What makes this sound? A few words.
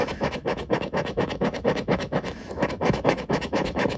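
scratchcard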